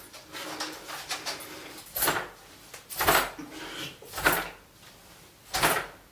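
Handling noise from a replica assault rifle and its sling being moved and adjusted: several short rustles and clicks, about one a second.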